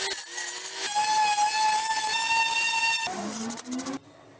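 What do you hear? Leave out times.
Power drill motor whining in several short runs, each at a steady pitch.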